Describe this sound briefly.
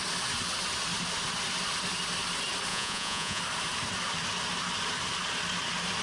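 Coal-fired miniature live-steam locomotive, a model of BR Standard 'Britannia' No. 70000, running steadily with its train, heard from the driving seat: a continuous mechanical rumble of the engine and wheels on the track.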